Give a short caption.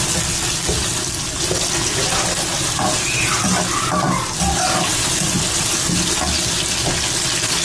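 Sliced onions sizzling steadily in about a cup of hot oil in a metal frying pan, with a spatula scraping and clicking against the pan as they are stirred. They are being fried down until they turn reddish-brown.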